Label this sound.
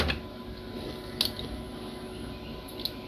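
workbench handling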